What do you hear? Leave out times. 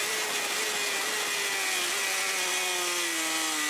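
BMW S1000RR sportbike's inline-four engine heard from the rider's seat on track.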